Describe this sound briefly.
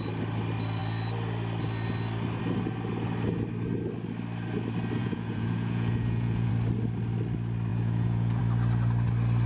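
Ride-on rice transplanter's engine running close by, its pitch shifting a few times.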